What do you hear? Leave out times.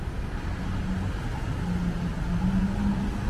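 Steady city street traffic: vehicle engines running and passing, a continuous low hum with slow swells as vehicles go by.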